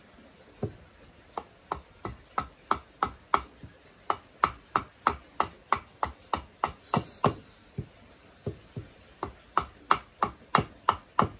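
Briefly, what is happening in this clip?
Hatchet blade chopping into a wooden cup blank on a stump chopping block.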